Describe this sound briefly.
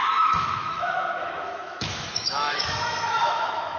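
Indoor volleyball being played: the ball slapping off players' hands and arms and bouncing on the court floor, a string of sharp hits at uneven spacing that echo in a large hall.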